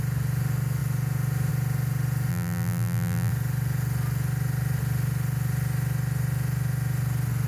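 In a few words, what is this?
car engine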